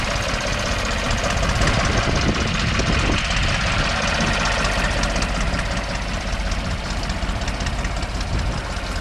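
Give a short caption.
1962 Nuffield 3/42's 2.8-litre three-cylinder diesel engine running steadily under load as the tractor pulls a two-furrow reversible plough through stubble.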